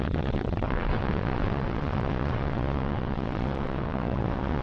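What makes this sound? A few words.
wind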